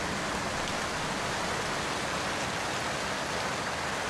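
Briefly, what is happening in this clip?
Rain falling steadily, an even hiss of drops.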